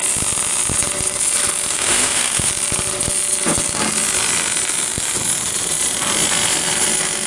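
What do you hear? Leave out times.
MAG (gas-metal arc) welding arc burning on a steel pipe joint: a steady hiss with many sharp crackles of spatter.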